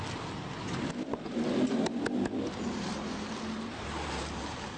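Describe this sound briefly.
Heavy cleaver chopping roast chicken on a wooden chopping block: sharp chops at irregular intervals, a couple coming in quick pairs, over a steady background rumble.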